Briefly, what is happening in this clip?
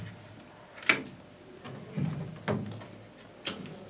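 Irregular soft knocks and bumps as cardboard cut-outs are handled and pressed onto a board.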